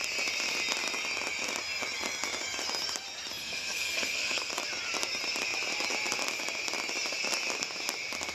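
Fireworks crackling: many rapid small pops and crackles following close on one another, with no single big bang standing out.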